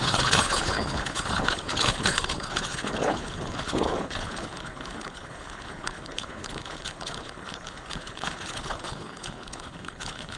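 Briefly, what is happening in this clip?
Bicycle rolling over a rutted dirt track.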